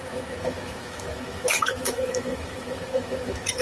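Eggshells cracking and crackling as fingers break eggs open over a bowl: a short cluster of faint clicks about one and a half seconds in, another click just after two seconds, and small ticks near the end.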